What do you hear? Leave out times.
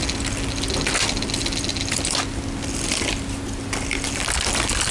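A cat batting and knocking a plastic toy on carpet.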